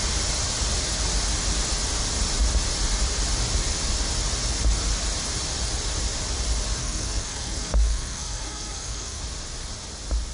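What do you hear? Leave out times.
Stage fog machine blowing fog.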